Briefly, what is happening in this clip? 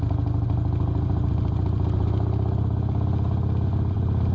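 Harley-Davidson Sportster 1200's air-cooled V-twin engine running under way.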